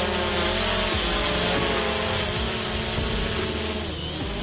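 DJI Mavic Pro quadcopter drone's propellers whining as it hovers and climbs overhead. The pitch wavers, dips about four seconds in, then rises again.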